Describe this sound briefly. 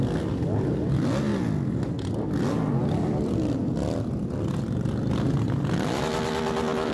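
Motorcycle engines revving hard and repeatedly during burnouts, the engine note rising and falling again and again. The sound is loud and continuous.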